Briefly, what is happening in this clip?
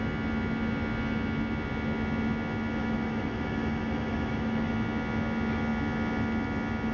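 Airbus A320's CFM56 turbofan engines running at climb power after takeoff, heard from inside the cabin over the wing. A steady rush of engine and airflow noise carries a strong low hum and a stack of fainter steady tones above it.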